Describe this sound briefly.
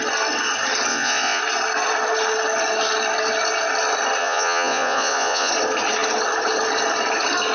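Tap running steadily into a sink, water filling it.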